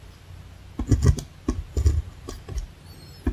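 A pen writing on paper: quiet scratches and taps in short clusters as each pen stroke goes down, with dull knocks of the pen against the writing surface.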